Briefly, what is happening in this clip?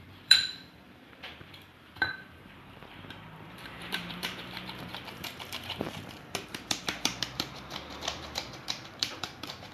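Metal flour sifter being worked by its handle to dust icing sugar over a baking tray.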